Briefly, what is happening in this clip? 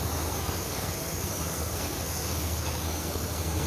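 Maize sheller driven off the PTO of a Massey Ferguson 260 tractor, running steadily under load: the low hum of the tractor's three-cylinder diesel under a continuous hiss of the thresher and of shelled kernels pouring from the discharge pipe.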